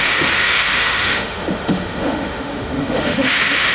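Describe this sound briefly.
Steam locomotive at the head of the train, heard from a carriage window, working on a curve with its cylinder drain cocks open.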